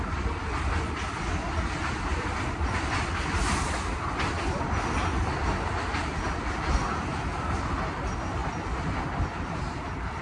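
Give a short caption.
R46 subway train running on elevated track after pulling out of the station, heard from inside the car: a steady rumble of wheels on rail and motors.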